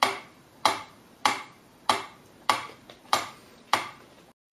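Mechanical pyramid metronome ticking: seven sharp, evenly spaced clicks, about 96 beats a minute, each ringing briefly. The ticking cuts off abruptly near the end.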